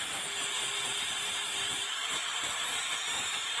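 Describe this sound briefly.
Electric angle grinder with a sanding disc running steadily while it sands down a wooden handle. Its motor whine drops in pitch several times as the disc is pressed into the wood.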